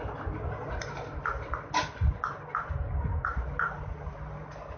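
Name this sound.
plastic toy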